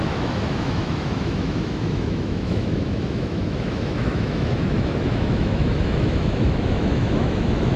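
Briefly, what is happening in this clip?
Ocean surf breaking and washing up a sandy beach.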